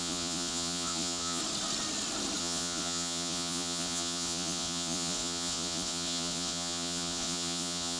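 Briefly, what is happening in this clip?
Babbling creek: a small cascade of water running over rocks into a pool, a steady wash of flowing water.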